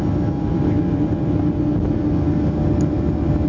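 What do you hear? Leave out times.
Boeing 737-800's CFM56-7B jet engines at takeoff thrust, heard from inside the cabin over the wing during the takeoff roll: a loud, steady rushing noise with a low hum of several steady tones.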